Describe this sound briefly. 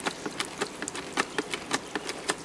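A 2-ton hydraulic bottle jack being pumped by hand.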